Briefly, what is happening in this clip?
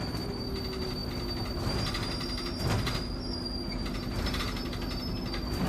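Inside an MBTA RTS transit bus.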